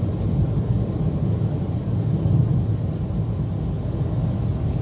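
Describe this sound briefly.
A car driving along a paved road, heard from inside the cabin: a steady low rumble of engine and tyre noise.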